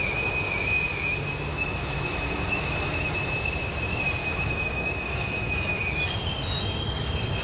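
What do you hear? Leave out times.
Freight train rolling past.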